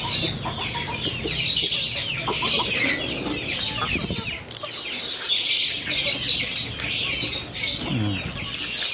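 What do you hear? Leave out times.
Chickens clucking and calling.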